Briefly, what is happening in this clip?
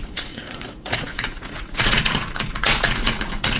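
Plastic toy packaging being handled and pulled open by hand: an irregular run of crackles, clicks and rustles, loudest in brief clusters.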